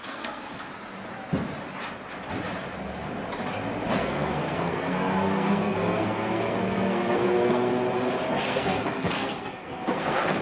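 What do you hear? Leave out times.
Tosaden streetcar heard from inside the car while it runs along the track.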